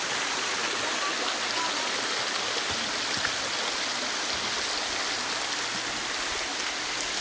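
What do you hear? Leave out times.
Small waterfall and rocky stream rushing steadily.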